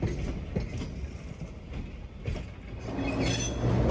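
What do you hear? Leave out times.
Passenger train cars rolling past on the track: a steady low rumble with wheels clacking over the rail joints.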